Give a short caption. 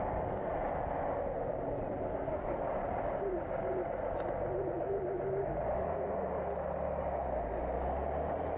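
Off-road vehicle engine running over rough ground, its revs rising and falling.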